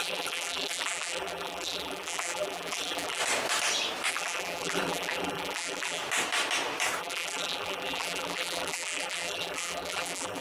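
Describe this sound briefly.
A male house sparrow pecking at its own reflection in a mirror: irregular runs of sharp beak taps.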